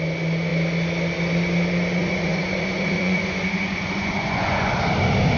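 Aircraft engine noise: a steady high whine over a low drone, with the rumble swelling louder in the last couple of seconds.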